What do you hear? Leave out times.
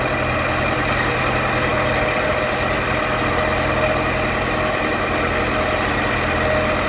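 Six-wheel dump truck's diesel engine running steadily, driving the hydraulic hoist as the dump bed tips up. A steady whine sits above the engine note.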